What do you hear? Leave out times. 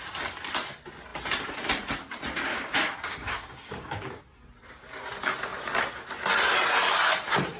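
A large sheet of brown kraft paper being handled and crinkled.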